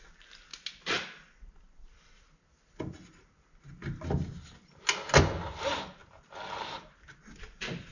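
Irregular clicks, knocks and rattles of headlight parts being handled and fitted, with a louder clatter a little past halfway.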